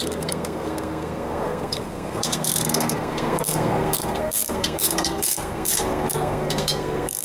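Hand ratchet clicking in quick runs, starting about two and a half seconds in, as it unscrews a cylinder-head stud from a Honda CB250 engine.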